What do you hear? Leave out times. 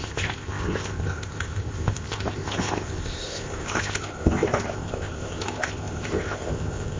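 Knocks, thuds and rustling of bags and gear being loaded into a rigid inflatable boat.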